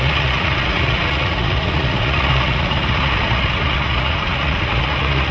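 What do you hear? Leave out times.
Mercedes-Benz Unimog's diesel engine running steadily at low revs as the truck crawls slowly over rocks.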